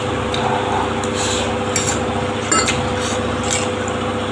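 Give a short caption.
Metal fork clinking and scraping against a glass plate while twirling up noodles.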